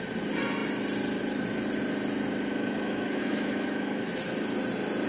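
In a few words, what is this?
whiteboard eraser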